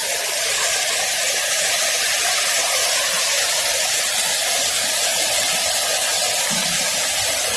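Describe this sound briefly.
Steady rush of water, an even hiss with no separate splashes or drops standing out.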